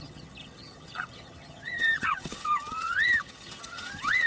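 Ethiopian wolf pups whining and yelping as they greet the returning adults. A few faint short squeaks come first. From about two seconds in come several loud, high whines that slide up and down in pitch.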